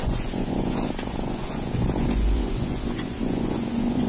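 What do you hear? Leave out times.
A cat purring: a faint, low rumble that swells and eases in cycles, with one brief soft knock a little before the midpoint.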